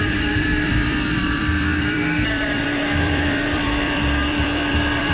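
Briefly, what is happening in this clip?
Ryobi cordless circular saw cutting through an RV roof's rubber membrane and OSB plywood decking, with a shop vacuum running alongside to catch the sawdust.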